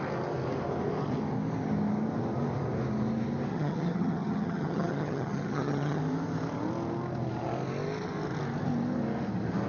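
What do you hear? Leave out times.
BriSCA F1 stock cars' V8 engines racing past on the oval, several at once, their pitch rising and falling again and again as they rev up and back off through the bends.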